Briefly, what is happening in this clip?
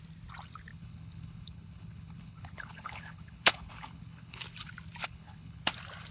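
A hoe chopping into wet mud and grass: irregular wet, squelching strikes.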